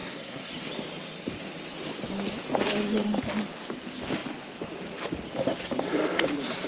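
Footsteps on dry leaf litter along a forest path, with a steady high-pitched insect drone behind. Low voices come in briefly twice, about two and a half and six seconds in.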